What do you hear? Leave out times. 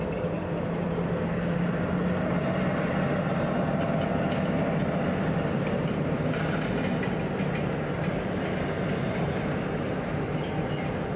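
Steady rumble and whine of jet aircraft at an airport, with a low hum underneath.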